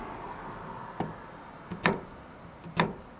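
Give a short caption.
A chef's knife chopping vegetables on a wooden cutting board.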